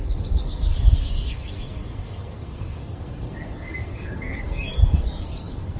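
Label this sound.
bird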